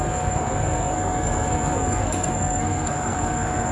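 A steady mechanical whir with a low hum and a constant high whine, with a few faint ticks.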